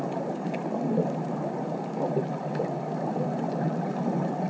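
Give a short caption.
Underwater ambience picked up by a camera in its housing.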